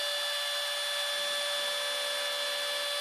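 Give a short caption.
Router spindle of a CNC mill running at a steady high whine while cutting florist foam, with a lower tone coming and going as the machine moves.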